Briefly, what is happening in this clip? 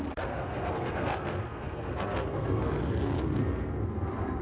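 Loud, steady rushing jet-engine noise from a fighter jet flying a display pass and climbing, with wind on the microphone.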